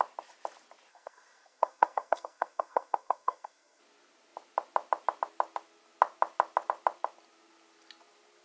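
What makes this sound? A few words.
plastic tube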